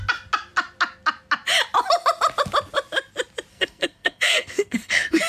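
A woman laughing hard: a long run of quick breathy ha-ha pulses, about six a second, turning into longer, higher laughs near the end.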